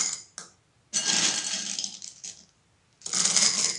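Handfuls of plum stones poured into a glass jar, rattling and clattering against the glass and each other in three pours, the middle one the longest.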